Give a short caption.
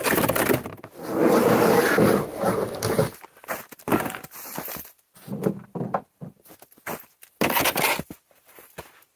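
Footsteps on packed snow and camping gear being handled.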